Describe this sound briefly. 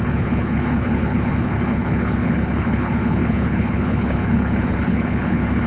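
Bus engine running steadily, heard from inside the cabin as an even low drone.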